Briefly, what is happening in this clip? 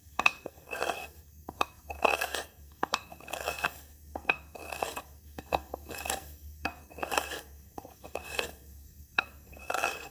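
Bent spoon gouge cutting into a mulberry wood blank by hand, hollowing out a spoon bowl.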